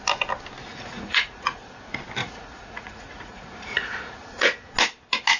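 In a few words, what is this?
plastic case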